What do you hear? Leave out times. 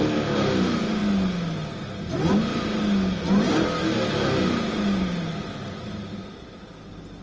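2015 Cadillac CTS-V's supercharged 6.2-litre LSA V8 revved in neutral, heard from inside the cabin.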